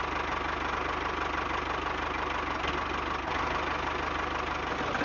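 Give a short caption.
Steady chugging engine sound of a tractor running at idle.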